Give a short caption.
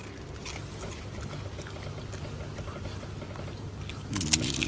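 French bulldog biting and chewing prawn crackers.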